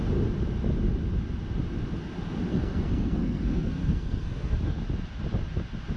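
Storm wind gusting across an action camera's microphone ahead of an approaching thunderstorm: a low, rumbling buffeting that swells and eases.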